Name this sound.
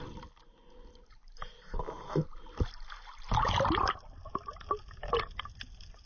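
water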